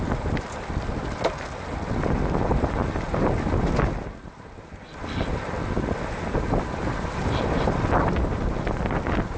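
Wind buffeting the microphone of a camera mounted on a recumbent trike riding at speed, a steady low rumbling rush. It drops off for about a second around four seconds in while the trike passes under an overpass, then comes back.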